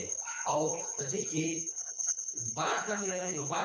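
A man talking in a lecture, pausing briefly near the middle. Behind his voice runs a continuous high-pitched pulsing trill that does not change.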